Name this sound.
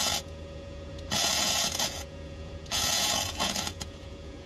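MIG welder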